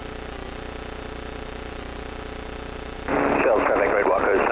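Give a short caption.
Light aircraft engine at takeoff power, a steady drone heard through the cockpit headset intercom on the takeoff roll.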